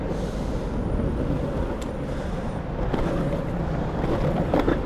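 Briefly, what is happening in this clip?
Longboard wheels rolling steadily over asphalt with a low rumble and a constant hum, a few short clacks from bumps in the surface, under the noise of passing city traffic.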